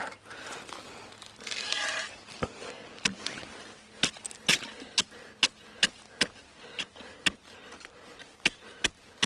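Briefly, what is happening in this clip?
Ice chisel chipping open a fishing hole that has frozen over.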